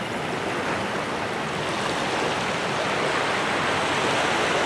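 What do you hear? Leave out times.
Small, gentle sea waves washing in over a shallow, flat sandy beach.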